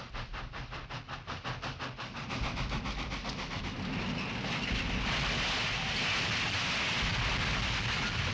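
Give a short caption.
Steam locomotive coming on fast.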